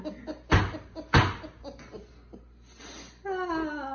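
A man's stifled laughter: two sharp bursts of breath about half a second apart, then a held voiced note near the end that rises slightly.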